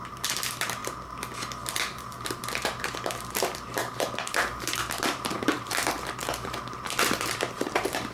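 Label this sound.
plastic wrap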